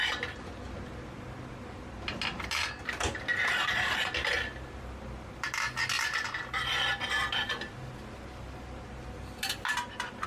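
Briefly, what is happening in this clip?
Metal idli plates clinking and scraping against one another and the central stand stem as they are lifted off and set down on the counter, in about five spells of clatter with short pauses between.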